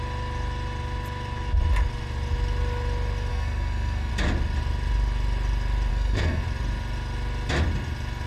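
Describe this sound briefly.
Honda GX690 V-twin engine running steadily to drive a homemade hydraulic log splitter.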